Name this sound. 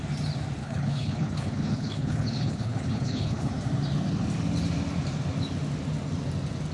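birds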